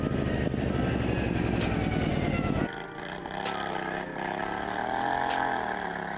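Racing riding mower's engine running loud at speed, heard up close from the seat. About two and a half seconds in, it cuts to a quieter small engine heard from farther off, its pitch rising and falling.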